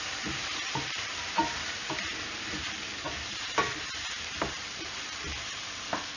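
Chopped vegetables (carrot, drumstick, brinjal) sizzling in hot oil in a wok while being stirred with a wooden spoon, which scrapes and knocks against the pan every half second to a second.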